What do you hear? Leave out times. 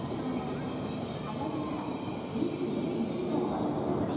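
Tohoku Shinkansen trains running slowly through the platform.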